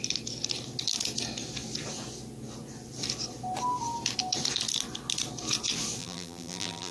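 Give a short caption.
Plastic LEGO bricks being handled and pressed together: scattered sharp clicks and short bursts of rustling, with a few louder snaps.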